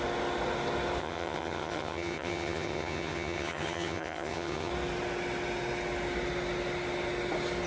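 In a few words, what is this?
induction cooktop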